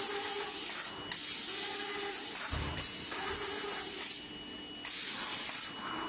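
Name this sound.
spray gun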